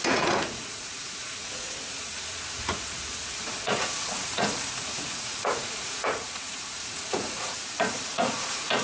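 Green onions, garlic and ginger sizzling in sesame and grapeseed oil in a stainless steel skillet, with a wooden spoon knocking and scraping against the pan as it stirs. The knocks come more often in the last few seconds.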